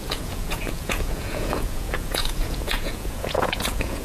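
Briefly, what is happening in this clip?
A person chewing and eating zongzi, a sticky rice dumpling, with many small wet clicks and mouth sounds.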